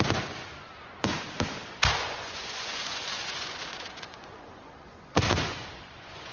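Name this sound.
fireworks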